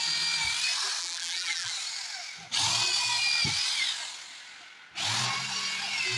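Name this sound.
electric drill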